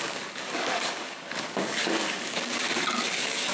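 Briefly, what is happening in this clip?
Gift wrapping paper being torn and crumpled as a present is unwrapped, with tissue paper crinkling in the box.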